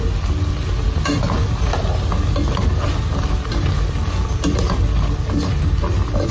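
Green beans and carrot pieces being stirred in a non-stick pot over a low, steady sizzle, with the spatula now and then clicking and scraping against the pan.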